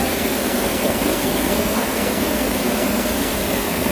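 Steady rush of a shallow mountain stream flowing over rocks, a constant even noise with no breaks.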